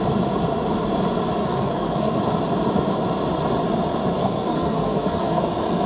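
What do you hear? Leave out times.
Black Cat Kaboodle firework fountain spraying sparks.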